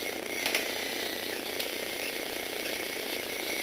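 Small electric motors and plastic gear trains of a motorized Lego Technic 8043 excavator whirring steadily as the arm moves, with two short clicks, one under a second in and one about two seconds in.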